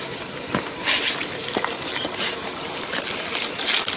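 Bare hands digging and crumbling dry, caked mud: scattered crunching and scraping with a few sharp clicks.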